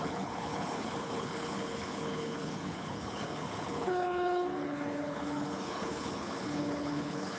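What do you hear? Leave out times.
Passenger train running through the station, with steady running noise and a held tone.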